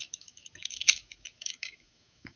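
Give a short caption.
Small plastic mini dolls and their clip-on plastic dresses clicking and rattling as they are handled, pulled apart and put into a bowl, in scattered short bursts with quiet gaps.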